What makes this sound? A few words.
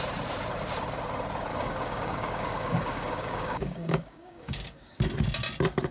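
plastic bag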